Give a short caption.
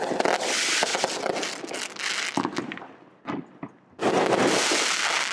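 Aerial fireworks bursting.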